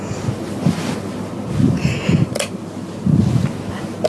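Soft handling and rustling noises, with one sharp light-switch click about two and a half seconds in as the room lights are switched off.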